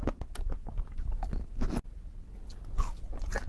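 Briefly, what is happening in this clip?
Close-miked biting and chewing of chocolate-coated ice cream bars, the hard chocolate shell crunching and crackling in many crisp snaps.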